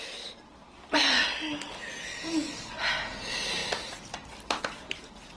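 People breathing hard and blowing out through pursed lips, hissing and panting, with short voiced groans, in reaction to the burning heat of a super-hot chili chip. A few sharp hand claps come near the end.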